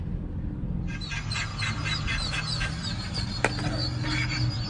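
Ducklings peeping, a rapid run of short, high-pitched calls starting about half a second in, over a steady low hum, with one sharp click near the end.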